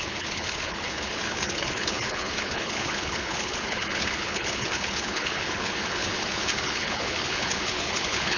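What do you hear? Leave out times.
N-gauge model train, a TOMIX C55 steam locomotive model hauling passenger coaches, running on the track with a steady fine rattle of small wheels on the rails.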